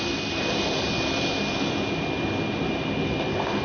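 Miele Blizzard CX1 bagless cylinder vacuum cleaner running on its minimum power setting: a steady rushing of air with a constant high-pitched whine, as its floor head is pushed over a shaggy rug picking up oats.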